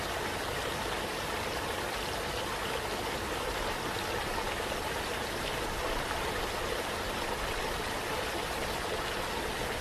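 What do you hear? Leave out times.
Steady rushing water, an even hiss without breaks.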